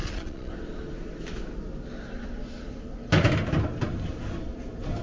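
An oven door swung open with a clunk and a brief rattle about two-thirds of the way in, after a few faint clicks as a metal loaf pan is handled.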